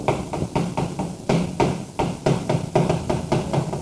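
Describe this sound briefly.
Chalk on a blackboard as characters are written.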